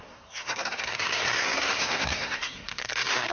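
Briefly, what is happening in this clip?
Phantom Fireworks Raging Rottweilers 200g consumer cake firing its shots one after another. Sharp launch shots come first.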